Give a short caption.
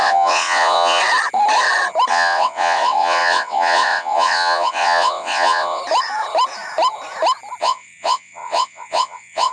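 White-breasted waterhen calling.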